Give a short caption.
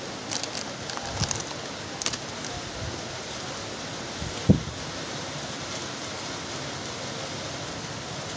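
Steady rain falling on roofs and ground, an even hiss with scattered sharp drips and taps.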